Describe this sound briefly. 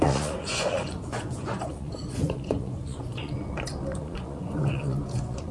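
Someone eating, biting and chewing food, with small irregular clicks and crunches.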